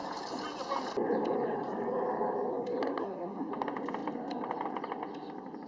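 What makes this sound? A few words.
voices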